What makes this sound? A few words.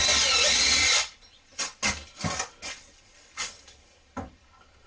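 cordless drill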